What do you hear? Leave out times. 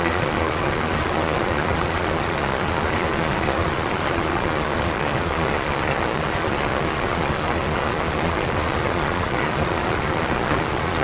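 Steady rain falling, an even hiss with the odd nearer drop ticking.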